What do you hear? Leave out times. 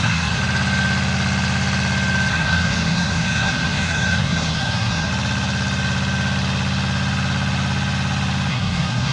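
Pasquali 425 compact tractor's engine running steadily under load while pulling a mouldboard plough through the soil.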